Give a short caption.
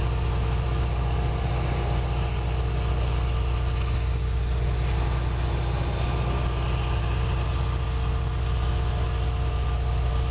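Diesel locomotive running, heard from inside the cab of a distributed-power unit on a moving freight train: a steady low engine drone.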